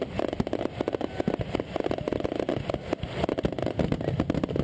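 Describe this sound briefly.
Fireworks display firing a rapid barrage of aerial shells: dense, overlapping bangs and crackle with no gaps between them.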